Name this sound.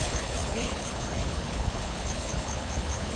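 insect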